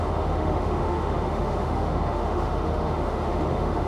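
Steady low rumble of a moving car, road and engine noise heard from inside the cabin.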